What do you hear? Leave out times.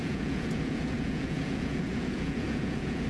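Steady cabin noise of a Boeing 787-8 taxiing after landing: the Rolls-Royce Trent 1000 engines at idle and the rumble of the airframe rolling on the taxiway, a constant low hum with a faint steady tone above it.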